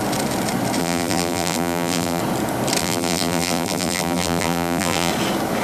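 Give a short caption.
Small scissors snipping through a paper sticker sheet in a run of short, irregular cuts.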